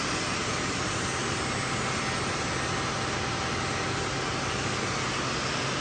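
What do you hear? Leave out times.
Cylinder block grinding and milling machine running.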